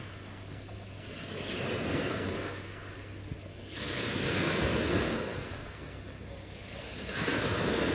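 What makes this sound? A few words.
waves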